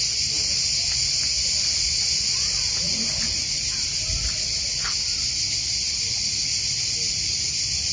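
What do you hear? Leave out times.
A steady, high-pitched chorus of cicadas buzzing without a break.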